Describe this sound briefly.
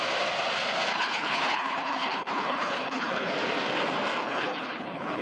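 Four Blue Angels F/A-18 Hornet jets flying low in diamond formation.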